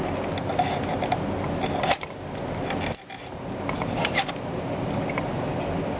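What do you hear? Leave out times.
Steady background hum with a few light clicks and taps of plastic model parts as a small rubber drive belt is stretched onto the pulleys of a 1/6-scale model engine.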